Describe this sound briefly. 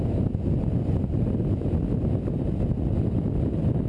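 Wind rushing over the microphone of a camera mounted on a moving motorcycle, mixed with the bike's engine and road noise: a steady, dense low rumble at cruising speed.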